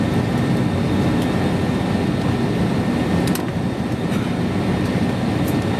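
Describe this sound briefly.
Steady low rumble inside the cabin of an Airbus A320-232 moving slowly on the apron, heard from a window seat beside the wing, with a faint high whine over it and a few light knocks.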